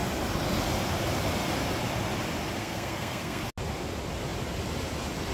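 Sea surf breaking and washing over shoreline rocks, a steady rush of water. It drops out for an instant a little under three and a half seconds in, and a similar steady rush follows.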